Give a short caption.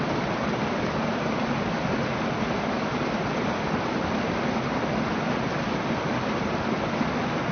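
Two small side-by-side waterfalls splashing over rock into a shallow stream pool: a steady, even rush of falling water.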